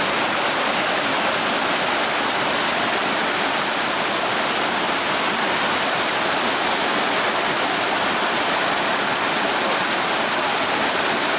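Loud, steady rush of water from a mountain stream tumbling over rocky cascades into pools.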